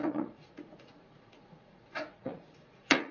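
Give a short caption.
Claw hammer prying at decorative moldings glued to a wooden cabinet: a series of sharp knocks and cracks.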